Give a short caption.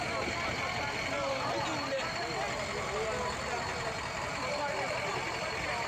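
A truck engine idling steadily under people talking.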